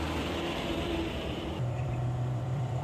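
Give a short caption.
Diesel engine of a Mitsubishi Canter truck labouring up a steep gravel slope, its pitch wavering up and down as the driver works it under load.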